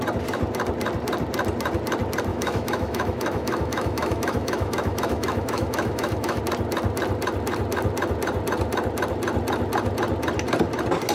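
Electric sewing machine topstitching through several layers of fabric, its needle running at a steady pace of about six to seven stitches a second. It stops near the end with a couple of sharp clicks.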